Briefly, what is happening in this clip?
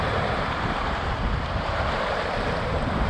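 Waves washing onto the beach of Lake Nahuel Huapi in a series of surges, under wind buffeting the microphone with a steady low rumble.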